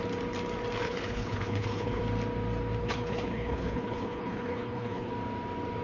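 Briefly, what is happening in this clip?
A sheet of paper crinkling and crackling as hands fold it around a sandwich.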